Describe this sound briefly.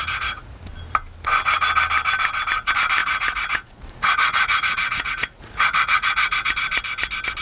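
Exhaust valve being hand-lapped into its seat in a Sea-Doo 4-TEC 1503 cylinder head: the valve face grinds against the seat through abrasive lapping paste as the suction-cup lapping stick is spun back and forth.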